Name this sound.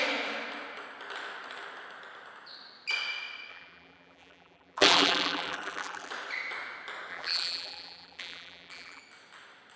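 table tennis ball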